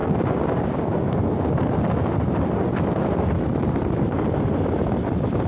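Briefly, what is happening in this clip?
Wind rushing steadily over the microphone of a motorcycle on the move, a loud, even rumble with no breaks.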